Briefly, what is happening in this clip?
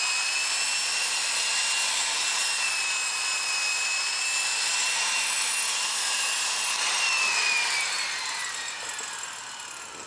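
Electric power polisher with a foam buffing pad whining at a steady high speed as it buffs polishing compound on a lacquered wood panel.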